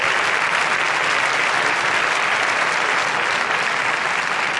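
Theatre audience applauding, a steady dense clapping that greets a singer walking on stage.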